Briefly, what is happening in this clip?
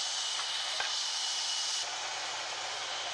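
Sawmill band saw running with a loud, steady hiss.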